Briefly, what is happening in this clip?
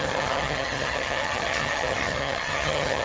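Electric hand mixer running steadily, its twin beaters whisking batter in a stainless steel bowl.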